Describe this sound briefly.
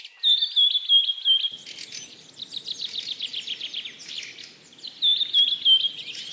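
Small songbirds singing: rapid high trills and chirps repeated over and over.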